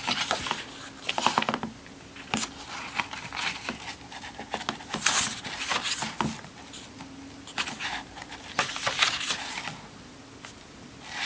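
Pages of a thick photo book being turned by hand, one after another: a run of short paper rustles and swishes with small sharp flicks, at an uneven pace.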